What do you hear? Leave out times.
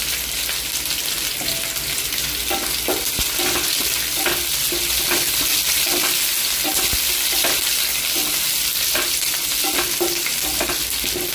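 Chopped shallots, curry leaves and green chillies sizzling in hot oil in a frying pan, with a wooden spatula scraping and stirring against the pan.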